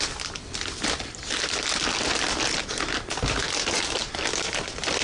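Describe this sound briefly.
Plastic Ziploc bag holding flour breading crinkling as it is opened and handled: a run of irregular crackles.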